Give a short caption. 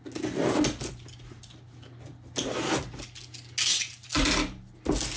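Clear plastic shrink wrap on a cardboard model-kit box being slit with a box cutter and pulled off, crinkling and rustling in irregular bursts.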